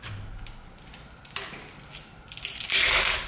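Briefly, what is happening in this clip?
Old wooden handle being wrenched off a rusty drawknife by hand.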